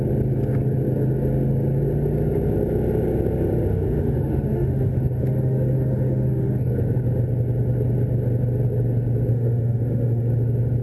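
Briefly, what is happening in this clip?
Quad bike (ATV) engine running steadily at cruising speed, close up from the rider's own machine, its pitch rising and falling gently with the throttle.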